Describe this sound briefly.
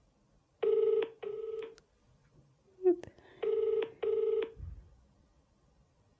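Phone ringback tone played through a handset's speaker.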